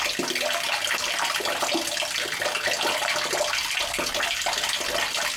Sound effects > Natural elements and explosions
Stream of water from a fountain located in Piemonte, Italy. Recorded using a Zoom H4N.
water, splash